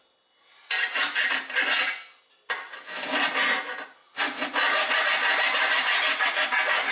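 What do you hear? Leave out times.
Hand file rasping on a rusty steel car control arm, scraping off surface rust.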